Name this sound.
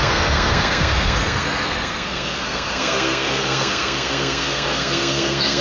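engine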